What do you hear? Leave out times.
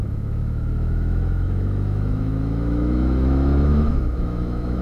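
BMW F800GS motorcycle's parallel-twin engine running as the bike rides mountain bends, heard from on board with road and wind noise.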